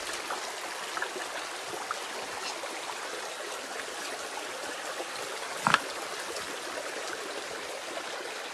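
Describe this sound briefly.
Stream water running and trickling steadily.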